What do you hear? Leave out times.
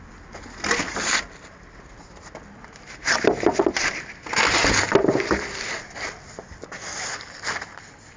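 Roadwork barrier poles and plastic warning tape being handled and set back up: several irregular bursts of knocking, rattling and crinkling.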